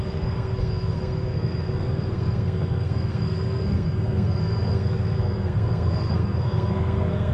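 John Deere 6950 self-propelled forage harvester working, chopping grass and blowing it into the trailer. Its engine and cutterhead give a steady heavy drone with a thin, high, constant whine, mixed with the New Holland tractor's engine running alongside.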